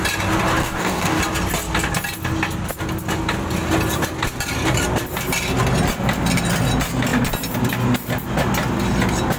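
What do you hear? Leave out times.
Stirrup bending machine running, bending steel rebar into stirrups.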